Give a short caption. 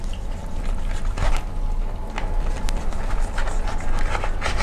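Knife blade scraping the skin of a singed pork leg on a plastic chopping board to clean it: irregular rasping strokes, with a few sharper scrapes.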